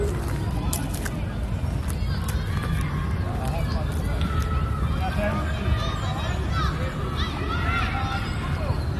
Soundscapes > Other
2025 OCT-Kids Football- london holland park saturday
it was recorded in Holland Park in London in October 2025. it was one fine day.
2025, field-recording, football, hollandpark, kids, london, october, saturday, shouting, soccer